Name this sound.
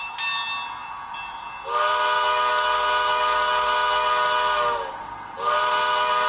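model locomotive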